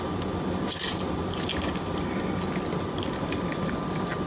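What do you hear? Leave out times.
A child eating instant ramen noodles with a fork: a few faint, sharp clicks of the fork in the bowl.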